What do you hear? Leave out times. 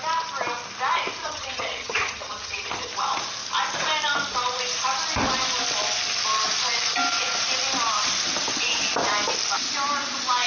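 Sliced onions and tomato frying in a pan.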